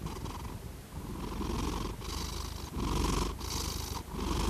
Purring Cat - Schnurrende Katze
Out of my sound archive from my lovely cat Speedy (R.I.P)
Purring, Cat, Animal